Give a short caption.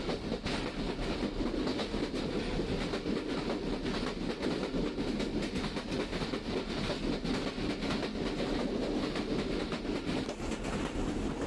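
Passenger train coach running at about 80 km/h, heard from an open doorway: a steady din of wheels on the rails.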